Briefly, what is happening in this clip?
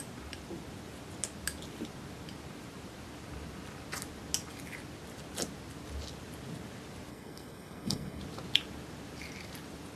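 Hands squeezing, stretching and kneading clear slime, making irregular sticky pops and clicks. Later the slime is pressed into crumbled eyeshadow powder and glitter in a plastic tub, and the popping goes on.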